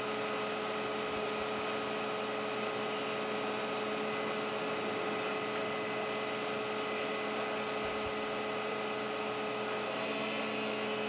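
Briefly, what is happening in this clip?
Smeal aerial ladder truck's engine and aerial hydraulics running with a steady machine hum.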